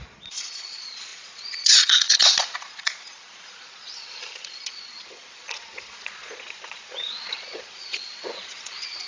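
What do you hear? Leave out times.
A few loud bursts of rustling and crinkling, with many sharp clicks and taps, as camping gear and a plastic food container are handled. Birds chirp faintly.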